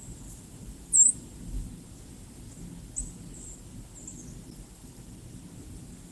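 A few very high, thin chirps from a small bird. The loudest is a quick rising-and-falling note about half a second in, and the others are fainter, one near the end sliding down. A low rumble runs underneath.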